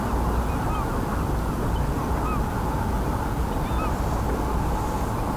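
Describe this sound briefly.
A distant flock of geese honking, many short calls overlapping throughout, faint over a low rumble.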